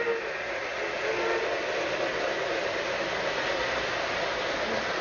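Model train freight cars rolling past on three-rail O-gauge track, a steady rumble of wheels on rails. The tail of a model train whistle stops just after the start.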